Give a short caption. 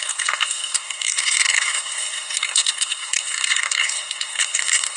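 Irregular small metal clicks, taps and scrapes of hands working on an old vacuum tube amplifier chassis: tubes being pulled from their sockets and screws taken out with a screwdriver.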